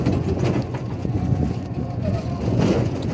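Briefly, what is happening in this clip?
Ride-along sound from on board a rickshaw moving along a paved street: steady vehicle and road noise with irregular knocks.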